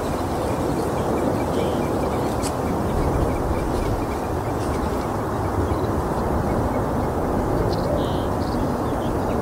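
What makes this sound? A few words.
outdoor ambience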